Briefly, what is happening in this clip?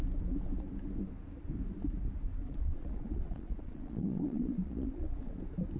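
Muffled low rumble and sloshing of water heard by a camera submerged in its waterproof housing.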